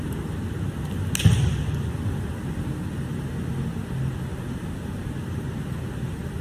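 Footwork of a changquan wushu routine on a carpeted floor: one sharp slap-like impact about a second in, over a steady low background rumble.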